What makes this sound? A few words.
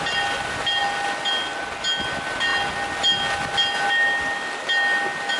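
church bell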